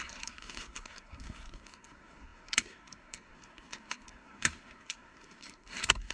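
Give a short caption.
Hammer tapping small nails into the wooden frame of a cabin window in several quick runs of strikes, with crinkling of the foil sheeting being fixed over the opening between the runs.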